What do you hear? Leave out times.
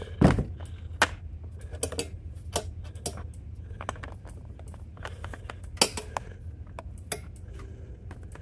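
Cattle at their grain feed: scattered clinks and knocks against feed tubs and fittings.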